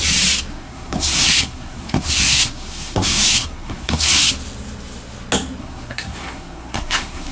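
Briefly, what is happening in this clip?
Empty foil trading-card pack wrappers being crumpled and gathered up by hand.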